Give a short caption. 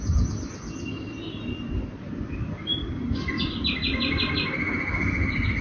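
A small songbird singing faintly in runs of fast trills and repeated chirps, over low room noise.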